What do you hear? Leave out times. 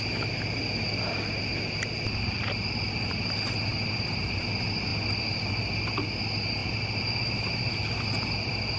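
Night insects chirring in a steady, unbroken chorus on one high note.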